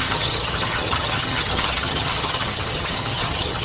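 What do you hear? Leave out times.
Pieces of karaage chicken deep-frying in a pot of oil: a steady sizzle with fine crackling.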